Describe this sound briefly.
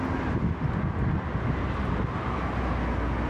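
Airbus A340-600's four jet engines (Rolls-Royce Trent 500) heard on approach and landing: a steady rushing jet noise, with wind rumbling on the microphone.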